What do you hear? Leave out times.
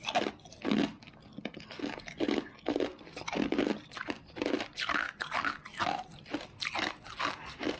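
Hard ice being bitten and chewed close to the mouth: dense, irregular crunching and cracking as pieces of a thick ice chunk break between the teeth.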